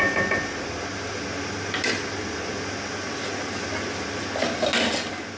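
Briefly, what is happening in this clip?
Cooking-pan and utensil clatter.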